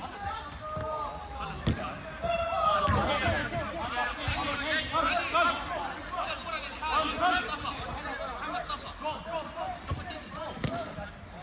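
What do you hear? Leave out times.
Sharp thuds of a football being struck on an artificial pitch, about five in all.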